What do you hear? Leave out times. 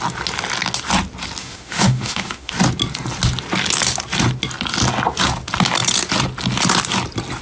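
Thick fluffy slime kneaded and squeezed by hand: a dense run of crackling and popping with tearing sounds as the slime is pulled apart and pressed together.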